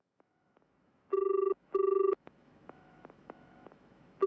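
Telephone ringing in a double-ring pattern: two short buzzing rings about a second in, then after a pause of about two seconds another pair starting near the end.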